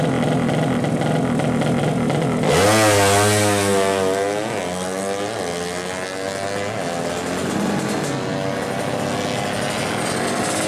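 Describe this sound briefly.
Modified 200cc drag-racing motorcycle engine running at a fast idle.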